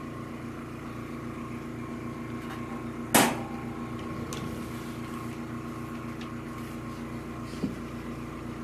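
Sheet-metal top lid of a rack-mount laser diode mount shut once with a loud clank a little under three and a half seconds in, over a steady machine hum. A small click follows near the end.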